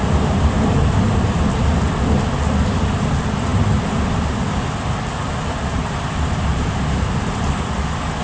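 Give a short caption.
Steady rain during a thunderstorm.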